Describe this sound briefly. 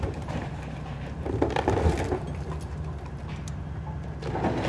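Excavator's diesel engine running steadily while its bucket breaks up the top of a brick wall.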